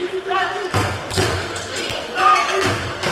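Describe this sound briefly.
Handball bouncing on a sports-hall floor as it is dribbled and passed, a run of short thuds at irregular spacing, with players and spectators calling out in the hall.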